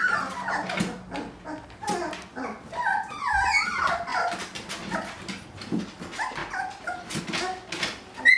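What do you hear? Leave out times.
A litter of 18-day-old puppies whining and squeaking almost without pause, many short high calls overlapping, with scattered short clicks and a few brief lulls.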